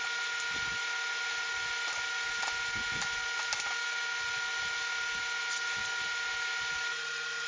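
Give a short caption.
A steady hum of several held tones over a faint hiss, with scattered light clicks and taps.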